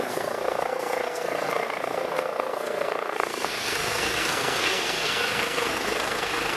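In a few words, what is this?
helicopter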